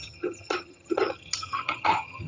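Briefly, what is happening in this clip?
Slate pencil bitten and chewed close to the mouth, giving a long run of sharp, irregular crunches.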